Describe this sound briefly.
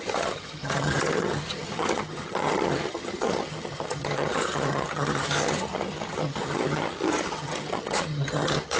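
Ninebot One S2 electric unicycle rocked back and forth in short moves, its hub motor humming and wavering in pitch, with irregular clicks, knocks and scuffs as the wheel and the rider's shoes work over the rugs.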